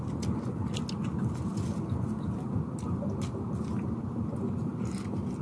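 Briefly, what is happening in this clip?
A steady low rumble throughout, with scattered light clicks and taps of a spoon against bowls while people eat.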